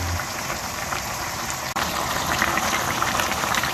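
Chicken, potato and carrot braise simmering in a frying pan on a gas burner: a steady bubbling sizzle with fine crackles.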